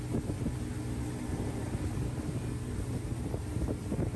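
Motorboat engine running steadily at speed, with water rushing past the hull and wind buffeting the microphone.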